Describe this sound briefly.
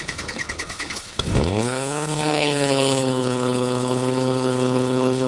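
Portable fire pump's petrol engine idling with a rapid chugging.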